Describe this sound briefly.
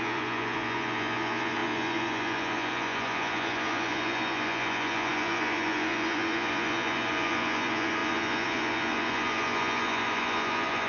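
Farm tractor's diesel engine running steadily under heavy load while towing a trailer through deep mud.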